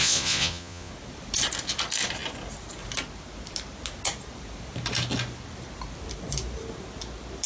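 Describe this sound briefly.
LEGO bricks being picked out of a loose pile and pressed together by hand: irregular small plastic clicks and clatters.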